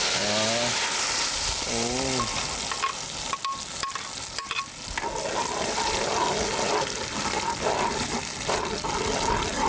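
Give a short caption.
Blended chile sauce for mole sizzling as it fries in hot oil in a clay cazuela, stirred with a metal spoon.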